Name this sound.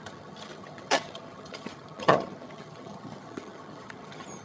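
footsteps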